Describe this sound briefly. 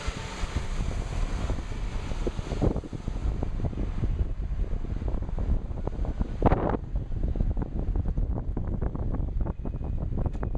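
Wind buffeting the microphone at the window of a moving taxi, over the low rumble of the car and the street traffic around it.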